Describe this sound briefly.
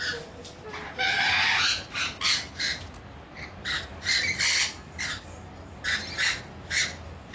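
Rainbow lorikeets giving a rapid series of short, shrill screeches.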